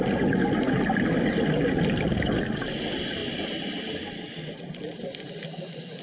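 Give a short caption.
Scuba diver breathing through a regulator: a rumble of exhaled bubbles.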